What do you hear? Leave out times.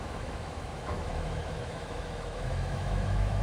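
KiHa 100 diesel railcar's engine running as the train travels along the line.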